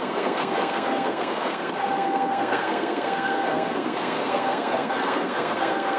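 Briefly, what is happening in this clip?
Steady running noise of a tour ship under way, with a faint high whine that comes and goes.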